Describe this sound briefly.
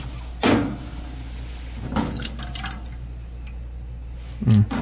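Hot water in a pot dripping and splashing as a can of wet cat food warming in the bath is handled.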